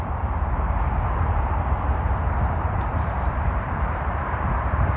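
Steady outdoor background noise with a deep, constant low rumble and no distinct events.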